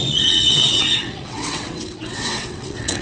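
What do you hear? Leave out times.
Two long, wavering high-pitched whistles.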